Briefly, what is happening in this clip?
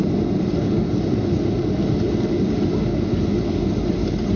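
Steady low rumble of a Boeing 737-400 jet airliner heard from inside the cabin over the wing as it lands and rolls out on the runway, with flaps down and spoilers raised.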